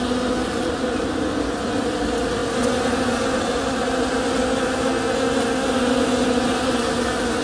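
Bees buzzing as they forage on the flowers of an oriental creeper vine: a faint, steady hum of wingbeats, a little louder about halfway through.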